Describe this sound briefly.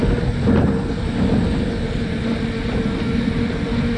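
Wind rushing over the microphone of a camera carried on a moving bicycle, with tyre rumble on the paved trail. A thin steady whine runs through it, and a few short knocks come from bumps in the path.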